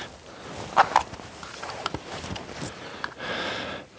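A man breathing, twice, with a few sharp clicks and knocks from handling a phone and its camera and flashlight rig. The loudest is a quick double click about a second in.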